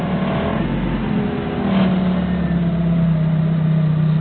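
Doosan 4.5-ton forklift engine running under load, rising in pitch about two seconds in and holding there as the forklift drives its front wheels up onto a curb.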